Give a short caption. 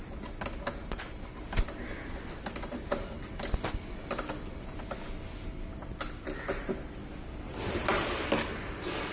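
Steel 12–14 mm double-ended spanner clicking and clinking against nuts and metal brackets as bolts on a scooter's front end are tightened by hand, in many irregular sharp clicks.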